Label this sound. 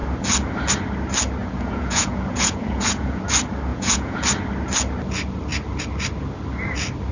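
rubbing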